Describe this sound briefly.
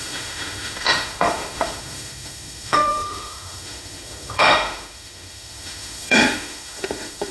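Oil still sizzling faintly in a frying pan around a vegetable omelette, with the burner just turned off.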